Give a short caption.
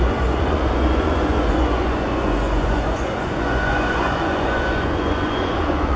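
Steady rumbling background noise on a football pitch during play, with faint distant voices.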